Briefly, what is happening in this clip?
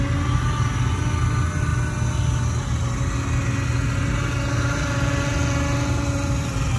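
Small electric motor and homemade 156:1 gear train of an HO-scale model locomotive whirring steadily at full speed as it runs along the track.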